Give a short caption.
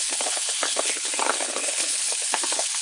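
Minced-meat patties frying in a camp frying pan: a steady sizzle of hot fat with many small pops and spits.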